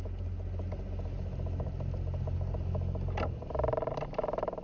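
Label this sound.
boat motor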